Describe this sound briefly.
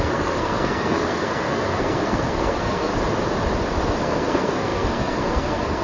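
Steady rush of a river's flowing water.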